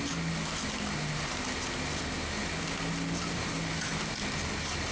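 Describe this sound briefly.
Origami paper rustling and crinkling in the hands as the folded units of a modular kusudama are slotted together: scattered soft crinkles and taps.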